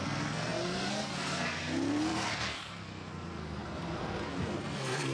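Two motorcycles accelerating toward and past, their engine notes rising to the loudest point about two seconds in, then dropping away. Another engine note builds again near the end.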